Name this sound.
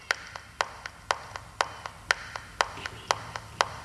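clicks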